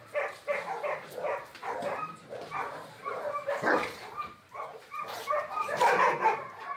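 A pack of dogs, German shepherds among them, barking in quick, overlapping barks, several a second, growing denser and louder near the end.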